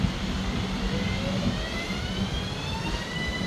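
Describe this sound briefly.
ÖBB Cityjet (Siemens Desiro ML) electric train pulling out and accelerating away.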